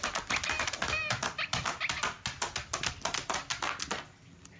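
Quick clicking taps of a dog's claws striking a tablet's glass screen as it paws at it, several a second, dying away about four seconds in.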